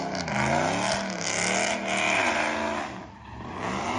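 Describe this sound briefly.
A pickup truck engine is revved hard and let fall again and again as the truck spins donuts.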